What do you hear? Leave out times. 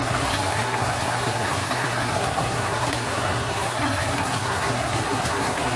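Stew broth boiling in a stainless steel pot on a gas stove: a steady bubbling with faint scattered pops, over a low steady hum.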